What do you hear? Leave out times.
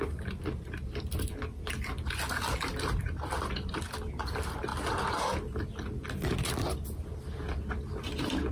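A person chewing a breaded Wendy's spicy chicken nugget close to the microphone.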